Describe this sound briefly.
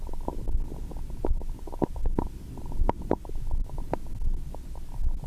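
Stomach gurgling and rumbling picked up through a stethoscope microphone pressed to the belly.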